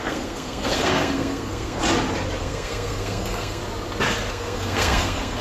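Heavy scrap-handling machinery running with a steady low hum, over which metal clanks and bangs sound about five times at irregular intervals.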